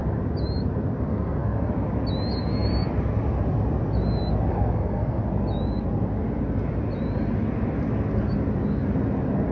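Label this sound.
vehicle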